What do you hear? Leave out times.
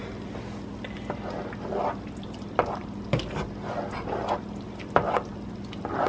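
A spatula stirring thick, cheesy potato soup in a stainless-steel pot to melt the shredded cheese in.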